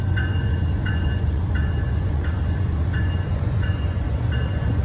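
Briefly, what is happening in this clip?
Freight train's diesel locomotives passing close by.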